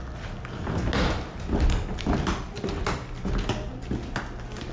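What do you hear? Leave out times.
Footsteps going down wooden stairs and along a hallway floor, mixed with rustling and knocks from a hand-held phone being carried.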